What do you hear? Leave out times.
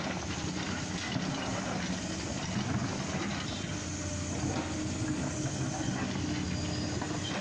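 Kobelco SK75 excavator working: its diesel engine runs under steady load with a hydraulic hum while the bucket scrapes and clanks through rock and soil, digging a trench.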